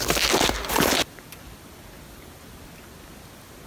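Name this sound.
footsteps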